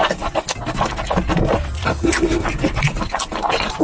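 Close-miked chewing of a mouthful of food: a dense, irregular run of wet smacking and clicking mouth noises.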